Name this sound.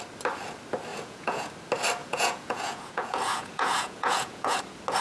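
hand tool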